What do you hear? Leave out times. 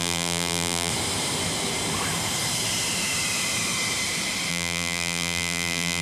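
F-15 fighter jet's engines running at idle on the ramp: a steady loud hiss with a high turbine whine.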